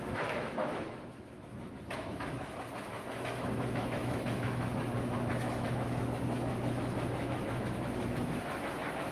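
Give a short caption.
YBX-2113 drum wood chipper line running: a loud, steady machine hum.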